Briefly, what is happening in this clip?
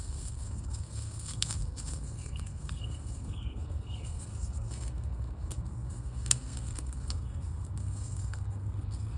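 Scattered small clicks and taps of hand work.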